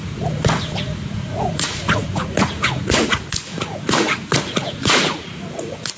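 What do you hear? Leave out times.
A whip cracking again and again as it is swung in flowing patterns.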